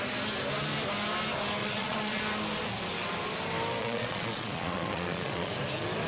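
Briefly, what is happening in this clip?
A field of four-cylinder enduro race cars running together on the track, many engines overlapping, their pitch rising and falling as they rev.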